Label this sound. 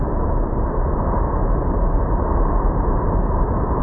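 combine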